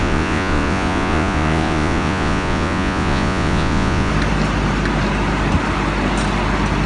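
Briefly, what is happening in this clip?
Large crane's diesel engine running at a steady speed, a constant low drone, mixed with road traffic noise.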